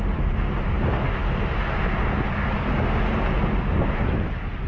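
Wind rushing over the microphone aboard a sailing yacht under way in rough water, with a steady low rumble underneath.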